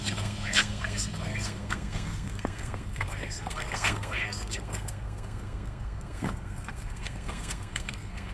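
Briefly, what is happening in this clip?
A Yorkshire terrier nosing and pawing through dry leaves and debris at the foot of a wall, making scattered rustles, scuffs and light clicks.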